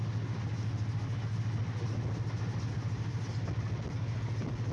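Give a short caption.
Diesel locomotive running with a steady low engine drone, heard from close beside its hood on the moving train.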